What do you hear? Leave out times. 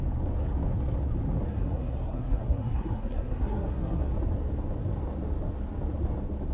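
Wind buffeting the microphone of a camera on a moving bicycle, a steady low rumble.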